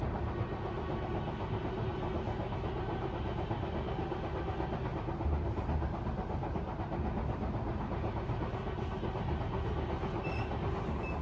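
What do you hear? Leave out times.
Kawasaki C151 metro train running at speed, heard from inside the carriage: a continuous rumble of wheels on rail with the steady hum of its traction motors.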